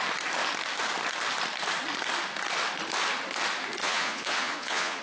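Audience applauding, with one nearby person's claps standing out sharply about three times a second.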